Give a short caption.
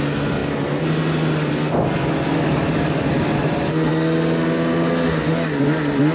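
2019 Polaris RMK 600 snowmobile's two-stroke twin engine running under way.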